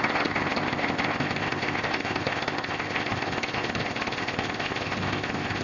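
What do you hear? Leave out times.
Mitsubishi Canter HD 125 dump truck's four-cylinder diesel engine idling steadily. The steady idle is one the seller takes as a sign that the engine is still in very good shape.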